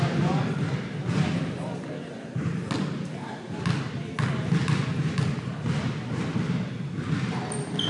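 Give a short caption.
Basketball bouncing on a hardwood gym floor, echoing in a large hall.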